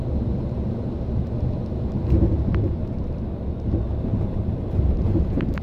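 MAN D2066 inline-six diesel engine of a bus running under load, a deep, loud rumble with a few sharp rattles from the bus body; the rumble eases off near the end.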